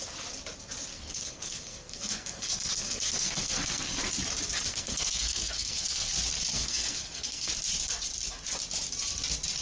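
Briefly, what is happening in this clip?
Two dachshunds scampering and scrabbling about on a hard floor, their claws clicking and scratching in quick irregular bursts, with some whimpering.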